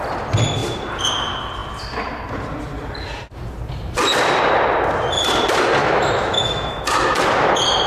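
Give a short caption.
Squash rally.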